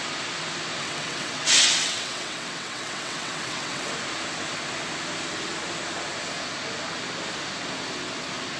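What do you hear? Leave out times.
Steady drone of an idling bus diesel engine.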